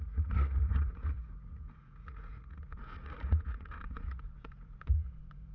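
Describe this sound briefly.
Snowmobile engine running at a steady drone while riding over rutted snow, with many short knocks and jolts from the bumps.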